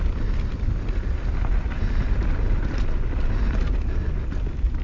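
Wind buffeting the microphone with a steady low rumble over the noise of an e-mountain bike's knobby tyres rolling along a dirt trail, with a few light rattles and ticks from the bike.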